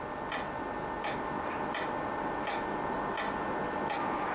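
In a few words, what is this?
clock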